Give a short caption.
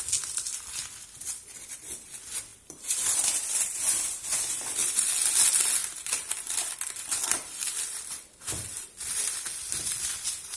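Plastic cling film crinkling and rustling under hands pressing and smoothing it down over a cookie-layer cake, in irregular surges and short pauses.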